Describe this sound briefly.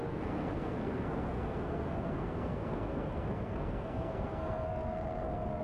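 Motorcycle riding at highway speed, heavy wind rush over the microphone with the engine note underneath, climbing slowly and dropping back a few times as it accelerates and shifts gears.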